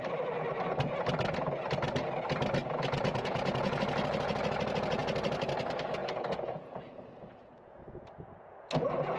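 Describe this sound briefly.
Caterpillar 977L's 10.5-litre diesel cranking and starting.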